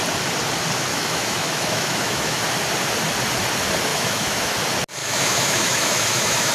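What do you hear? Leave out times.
Steady rush of water pouring over a small concrete weir into the pool below.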